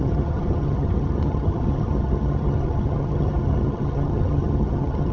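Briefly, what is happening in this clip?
A car's steady low driving rumble of engine and road noise, heard from inside the cabin.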